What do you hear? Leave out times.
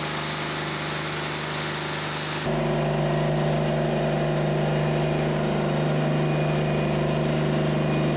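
Wood-Mizer LT40 hydraulic portable bandsaw mill running steadily while its blade saws a pine log into 2x4 boards, with a couple of short clicks along the way.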